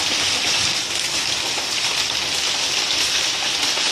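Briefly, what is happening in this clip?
Hail and heavy rain falling on wet concrete: a steady hiss dotted with many small sharp ticks of hailstones and drops striking.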